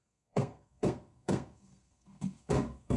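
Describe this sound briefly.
Rubber face of a mallet tapping a metal shelf bracket, seating it onto a glass bathroom shelf.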